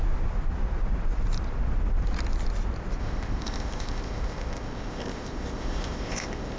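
Low rumble of wind buffeting the microphone, with scattered small clicks and ticks from a spinning reel and rod being handled while casting and retrieving.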